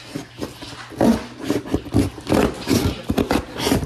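A kitchen knife sawing through a cardboard box: rough rasping strokes, about two or three a second, starting about a second in.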